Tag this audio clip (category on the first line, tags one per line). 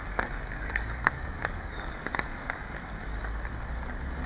Soundscapes > Nature
data-to-sound
Dendrophone
phenological-recording
raspberry-pi
weather-data